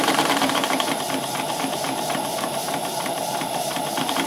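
Small horizontal model steam engine running fast on live steam, a rapid, even mechanical clatter. Steam hisses from the leaking steam chest.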